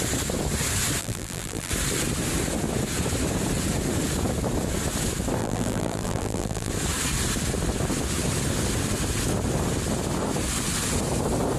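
Wind buffeting the microphone: a loud, steady, rumbling noise, heaviest in the low end.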